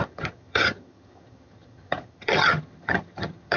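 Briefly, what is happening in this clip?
Metal spoon scraping and pressing against the inside of a pressure cooker while mashing boiled potato and kidney beans: a run of irregular short rasping strokes.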